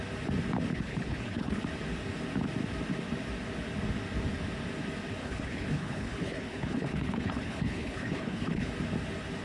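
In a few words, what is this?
fireworks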